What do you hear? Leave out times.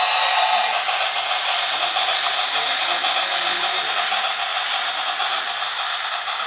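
A toy train running along its track, with a steady whir from its small motor and the rattle of its wheels.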